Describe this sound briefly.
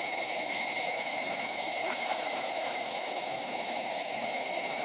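Steady high-pitched hiss of outdoor ambience.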